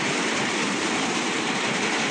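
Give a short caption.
Rollover car wash machine running.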